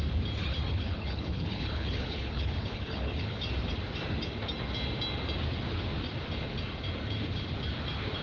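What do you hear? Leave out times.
CP freight train's flatcars loaded with wind turbine tower sections rolling steadily past on the rails, a continuous low rumble of wheels. Short high-pitched tones come and go over it.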